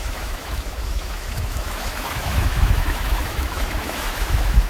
Sea against shore in secret cove - crete
Sound of sea against shore in secret cove in Crete
beach, coast, Field-recording, lapping, ocean, sea, sea-shore, seashore, seaside, shore, surf, water, wave, waves